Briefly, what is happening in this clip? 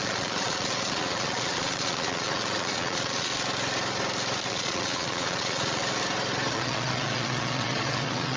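Arc welding on a steel frame: a steady crackling arc over the even running hum of a machine.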